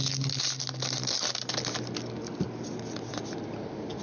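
Foil trading-card pack wrapper crinkling as it is handled, densest in the first second and a half, then fainter rustling and clicks as cards are slid out.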